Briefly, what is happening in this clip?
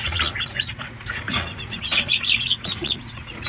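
Young quail peeping and chirping, many short high calls one after another, with scattered sharp taps and a faint steady low hum underneath.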